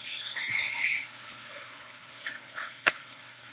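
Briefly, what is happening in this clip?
Sped-up audio of induction magnetometer data carrying a Pc1 geomagnetic pulsation, ion cyclotron waves in the magnetosphere.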